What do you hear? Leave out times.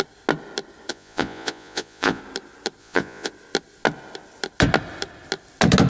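Flamenco footwork: a dancer's heeled shoes striking a wooden stage floor with no accompaniment.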